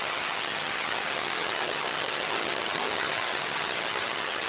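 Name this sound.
hiss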